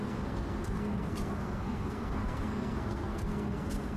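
Steady outdoor background: a low rumble with a steady mechanical hum, as of a motor or vehicle running, and a few faint high ticks.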